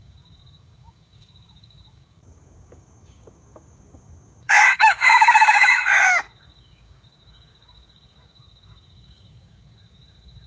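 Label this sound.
rooster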